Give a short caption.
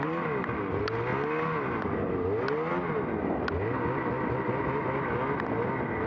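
Snowmobile engine idling steadily.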